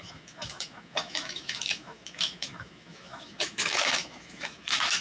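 Plastic trading card pack wrapper crinkling as it is handled and pulled open: scattered light crackles, then a louder crinkle about four seconds in and another about a second later.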